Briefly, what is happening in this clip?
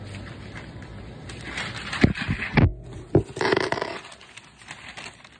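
Handling noise from a phone being gripped and moved: fingers rubbing and scraping over its microphone.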